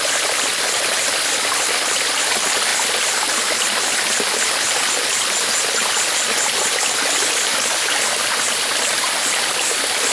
華龍巷, 種瓜坑溪, 南投縣 - stream
Cicada sounds, stream, Headwaters of the river
Zoom H2n MS+XY